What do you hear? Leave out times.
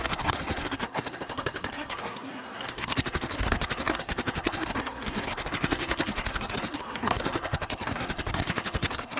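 A fast, continuous stream of sharp metalworking impacts on sheet aluminum.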